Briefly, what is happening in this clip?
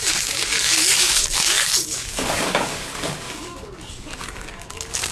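Foil wrappers of trading-card packs crinkling and tearing as the packs are ripped open by hand.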